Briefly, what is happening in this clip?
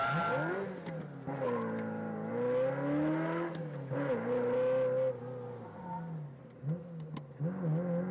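Ferrari 348's V8 heard from inside the cabin on track, revving up and falling back again and again through the corners.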